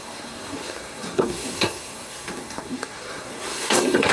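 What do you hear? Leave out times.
Perforated metal bottom cover of a Swan 350 transceiver being worked loose and lifted off the chassis: irregular scrapes, rattles and clicks of sheet metal against metal, with the radio knocking lightly as it is shifted.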